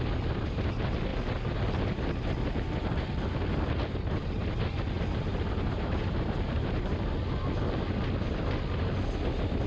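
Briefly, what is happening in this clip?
Steady wind rush buffeting a camera microphone on a moving trike at road speed, mixed with road and motor noise.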